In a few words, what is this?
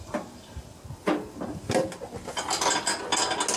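mower linkage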